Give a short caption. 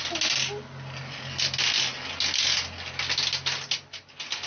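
Marbles running down a Turing Tumble marble-powered computer board: a quick, irregular series of clicks and clatters as the balls roll through and flip its plastic ramps and bits.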